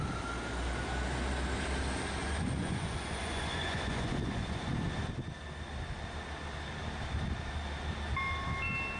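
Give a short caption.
Northern Class 158 and Class 153 diesel multiple units moving through the station, diesel engines running steadily.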